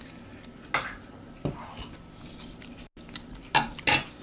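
Soft clicks and taps of plastic training chopsticks in a bowl of rice soup, with a metal spoon scraping in the bowl twice near the end.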